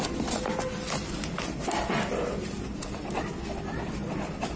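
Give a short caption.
Pen writing on paper: faint scratching with scattered light ticks and clicks.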